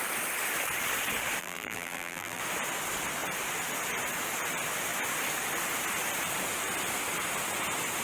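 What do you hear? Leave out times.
Small mountain brook rushing over rocks and little cascades: a steady wash of running water.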